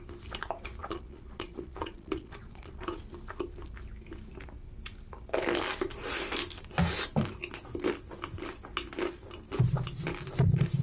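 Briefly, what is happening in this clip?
Close-miked chewing of a chocolate-coated Magnum ice cream bar, the chocolate shell crunching and crackling between the teeth, with a few louder crunches along the way.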